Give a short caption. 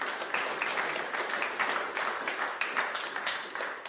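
Audience applauding.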